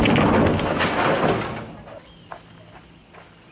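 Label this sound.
kayak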